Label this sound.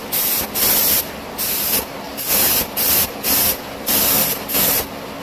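spray gun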